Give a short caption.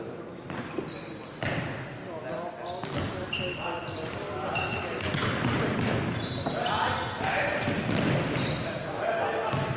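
Futsal game sound in a large sports hall: players shouting and calling to each other, the ball being kicked and thudding on the wooden floor, and short high squeaks of shoes on the court.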